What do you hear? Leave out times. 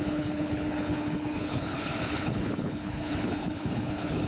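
McDonnell Douglas MD-11 trijet taxiing close by, its three turbofan engines running at taxi power: a steady jet whine over a low hum.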